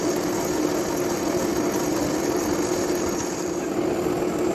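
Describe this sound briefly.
Heavy-duty metal lathe running steadily under load with a low hum, its turning tool cutting a metal gear blank under flood coolant.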